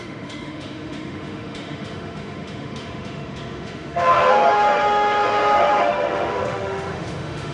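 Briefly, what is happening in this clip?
Diesel freight locomotive's multi-chime air horn sounding a series of blasts as the train approaches.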